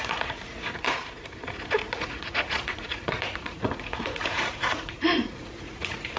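A cardboard advent calendar box being handled and one of its doors pried open: irregular clicks, taps and crinkles of cardboard and packaging.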